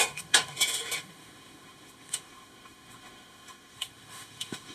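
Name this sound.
dishes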